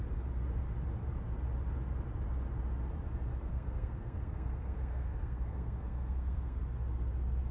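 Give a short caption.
Steady low road rumble of a car driving.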